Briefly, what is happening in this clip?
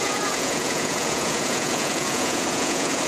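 JB multi-needle quilting and embroidery machine running steadily, its row of needles stitching through quilted fabric in a fast, even mechanical rattle.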